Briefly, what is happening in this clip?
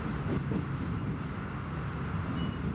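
Steady rumble of a moving passenger train heard from inside the carriage, the wheels running along the track.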